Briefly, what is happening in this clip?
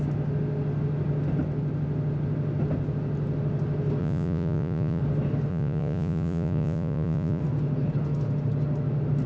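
Steady drone of a diesel train's engine and running gear heard inside the passenger cabin, with a strong, even hum.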